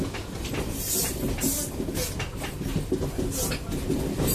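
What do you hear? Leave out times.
Passenger train rolling slowly over rail joints and points, heard from aboard: steady wheel rumble with clickety-clack knocks from the wheels.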